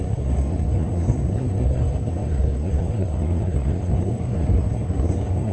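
Steady low outdoor rumble with a constant faint high whine, a single faint click about half a second in, and a few short, faint high chirps scattered through it.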